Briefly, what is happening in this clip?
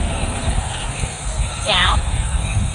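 Outdoor field ambience: a low wind rumble on the microphone, with scattered bird chirps and calls throughout.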